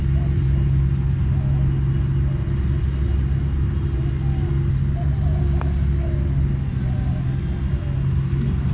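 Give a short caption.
A steady low mechanical hum runs throughout.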